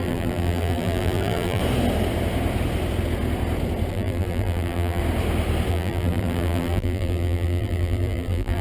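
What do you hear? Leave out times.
BMW F800R's parallel-twin engine idling steadily, with the low, even drone holding at constant revs and no revving.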